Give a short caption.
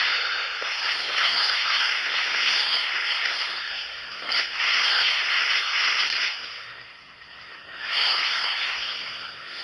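Dense bracken ferns and brush swishing and rustling against a walker's legs as he pushes slowly through thick cover.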